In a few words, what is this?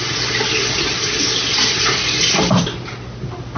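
water tap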